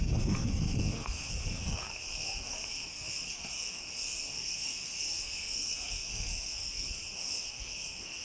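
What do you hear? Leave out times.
A steady chorus of insects forms a continuous high-pitched drone at two pitches.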